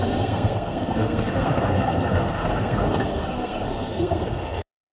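Underwater sound picked up by a GoPro sealed in its dive housing: a muffled, rumbling wash of water noise with a scatter of small clicks and crackles. It cuts off suddenly near the end.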